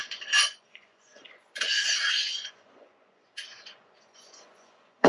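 Light metallic clicks and clinks of a small steel two-hole T-nut plate handled against 80/20 aluminium extrusion, with a short scrape of under a second a little over one and a half seconds in and a few faint ticks later.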